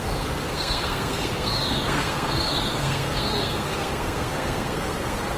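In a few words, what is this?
bird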